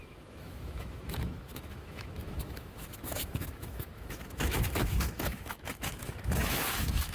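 Strong wind buffeting the microphone: a gusty low rumble with crackling, growing louder about halfway through.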